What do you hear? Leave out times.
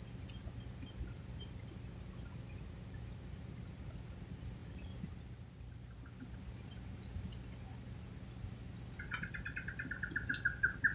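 Insect chorus at a reedy swamp: a continuous high-pitched drone with repeated trains of rhythmic pulsing chirps, and a few short bird chirps.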